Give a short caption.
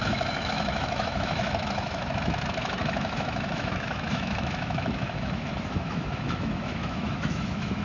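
Class 37 diesel-electric locomotive with its English Electric V12 engine running as it approaches and passes hauling a train of coaches.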